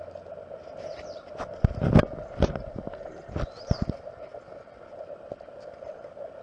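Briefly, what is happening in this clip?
Outdoor garden ambience: a steady hum with small birds chirping now and then.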